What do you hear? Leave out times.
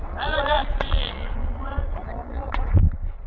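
Players calling and shouting across a baseball field, with a few sharp smacks of a baseball caught in leather gloves.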